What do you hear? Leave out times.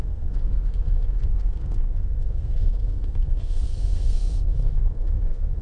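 Steady low rumble of a vehicle driving along a road: engine, tyre and wind noise.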